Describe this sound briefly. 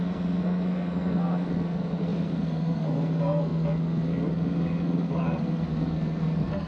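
Diesel garden tractor engine idling steadily at low speed, with voices talking over it.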